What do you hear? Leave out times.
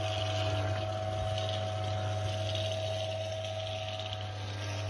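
Electric motor and worm-gear reducer driving a rotary drum sieve that screens vermicompost, running with a steady low hum and a higher whine.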